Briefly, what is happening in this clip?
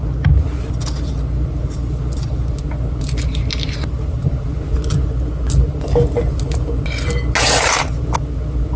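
Food-prep handling sounds.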